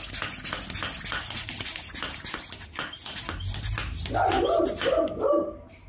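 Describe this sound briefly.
Cooling-system pressure tester being pumped up on the coolant expansion tank.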